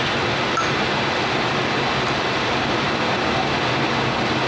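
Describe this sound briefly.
Four small metallic clinks of tools at the component during capacitor removal on a phone logic board, over a faint steady hum of bench equipment.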